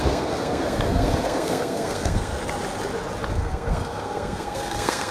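Wind buffeting the microphone: an uneven low rumble in gusts, with a few light clicks and a faint steady tone in the second half.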